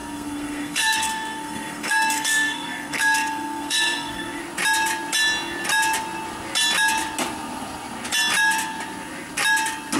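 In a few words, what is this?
crossing bell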